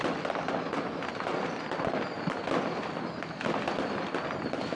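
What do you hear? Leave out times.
Long strings of firecrackers going off on fishing boats across the harbour: a dense, unbroken rapid crackle of small bangs.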